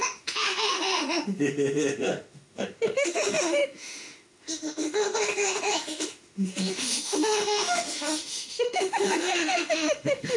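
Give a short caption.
A baby's belly laughter in repeated bouts with short pauses between, from being tickled as a cat licks its toes.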